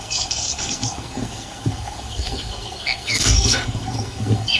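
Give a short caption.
Birds chirping in repeated quick runs of short, high, sweeping notes, with scattered sharp clicks and knocks in between.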